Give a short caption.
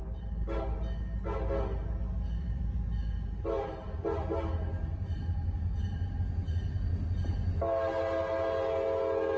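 CSX freight locomotive's multi-chime air horn sounding a series of blasts as the train approaches. There are two long blasts.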